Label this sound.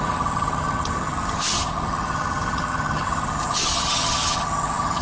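spray gun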